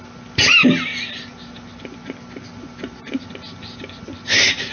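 A man's stifled laughter: a breathy, squeaky vocal sound sliding down in pitch about half a second in, then quiet, and another breathy burst of laughing near the end.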